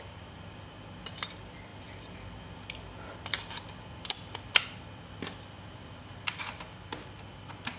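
Scattered sharp clicks and taps of small plastic parts being handled as an AA battery is fitted into an opened Logitech M170 wireless mouse. The clicks are loudest about three and a half to four and a half seconds in and again near the end.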